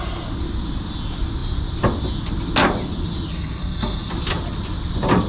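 A handful of short, sharp clicks and knocks, the loudest a little before three seconds in, over a steady low hum and a high, even hiss.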